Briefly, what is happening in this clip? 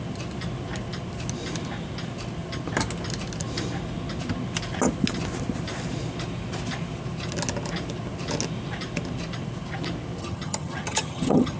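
Scattered, irregular clicks and clinks of a brass wall-clock movement and small hand tools being handled.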